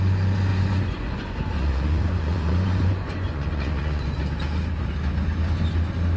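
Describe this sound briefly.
Komatsu D68E crawler bulldozer's diesel engine running hard, with the rattle and clank of its steel tracks.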